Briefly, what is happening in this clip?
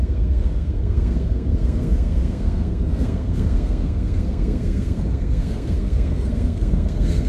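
Freight train cars rolling past close by: a steady, heavy rumble of steel wheels on rail, with scattered clicks as wheels pass over the rail joints.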